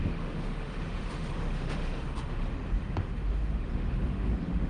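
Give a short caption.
Steady low rumble of a running vehicle.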